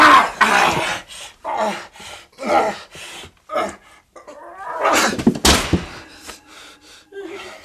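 Harsh human growling and pained cries of a struggle on the floor, in a string of short loud bursts, the sharpest about five and a half seconds in, with a drawn-out moan near the end.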